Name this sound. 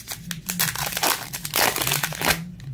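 card pack wrapper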